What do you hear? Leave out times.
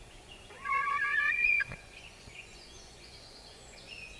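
Juvenile white-tailed eagle calling.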